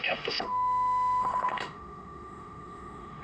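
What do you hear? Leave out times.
Rohde & Schwarz EK 893 HF receiver running its built-in self-test at power-up.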